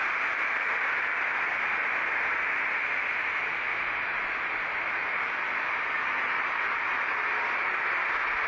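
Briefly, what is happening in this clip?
Loud, steady static-like hiss, with no distinct sound standing out of it.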